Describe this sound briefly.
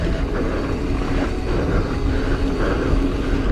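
Mountain bike riding fast over a dirt singletrack trail: steady wind and road rumble on the action-camera microphone, with irregular clatter from tyres and bike over roots and rocks.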